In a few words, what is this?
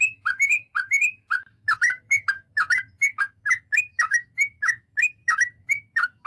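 bulbul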